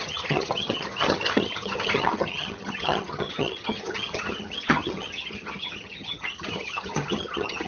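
A crowd of Khaki Campbell ducklings peeping constantly in a fast overlapping chorus of short high calls, with the small splashes of them dabbling and dunking in shallow bath water.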